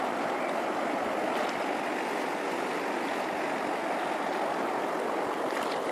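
Fast-flowing river rushing steadily over stones.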